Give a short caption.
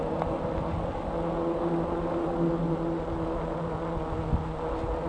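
Electric bike's motor whining steadily while riding, two steady tones with the pitch wavering slightly, over irregular wind rumble on the microphone.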